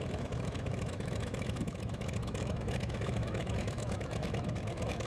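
Hawker Sea Fury's large piston radial engine running at taxi power as the fighter rolls past close by: a loud, steady engine sound with a fast, even pulsing.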